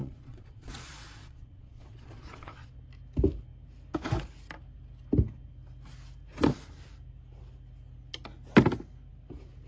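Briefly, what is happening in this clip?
Cardboard shoebox and sneakers being handled.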